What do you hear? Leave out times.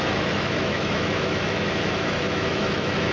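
Two-stage snow blower engine running steadily under load while its upgraded impeller throws wet snow, an even, unbroken drone.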